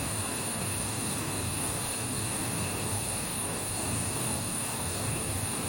桃米里, 埔里鎮 Puli Township - Night hamlet
Night hamlet, Insects sounds, Dogs barking, Frogs chirping, The sound of water streams
Zoom H2n MS+XY